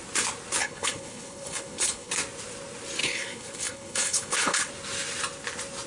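A tarot deck being shuffled and handled: a scatter of short, soft card clicks at uneven intervals, the loudest cluster about four and a half seconds in.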